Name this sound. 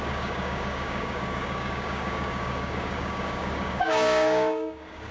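truck horn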